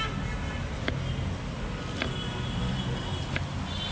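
Steady road-traffic rumble, with a knife tapping through guava onto a small wooden cutting block three times, roughly a second apart.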